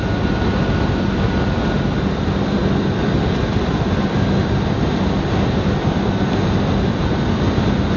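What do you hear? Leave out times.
Steady drone of a V-22 Osprey tiltrotor heard from inside the troop cabin in flight: loud rotor and engine noise over a constant low hum.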